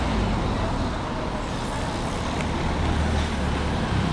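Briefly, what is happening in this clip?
Street traffic noise.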